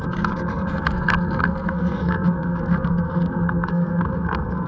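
Handcycle rolling along a tarmac road: a steady hum from the tyres and drivetrain, with frequent small clicks and rattles.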